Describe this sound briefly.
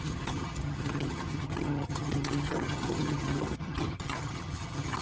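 Reformed gym chalk crushed and squeezed in bare hands: irregular crunching and crackling as the blocks crumble to powder, with a few sharper snaps.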